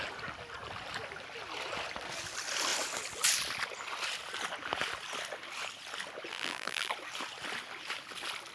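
Outdoor noise of wind and rippling floodwater, a steady rushing haze with many small clicks and knocks scattered through it.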